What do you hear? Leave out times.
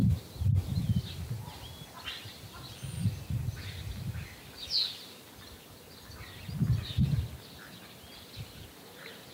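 Small birds chirping faintly throughout, broken by irregular low rumbles of wind on the microphone.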